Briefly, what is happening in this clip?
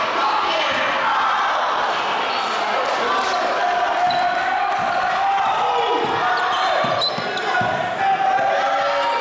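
Basketball bouncing on a hardwood gym floor during play, under a steady din of many spectators' voices and shouts echoing in a large gymnasium.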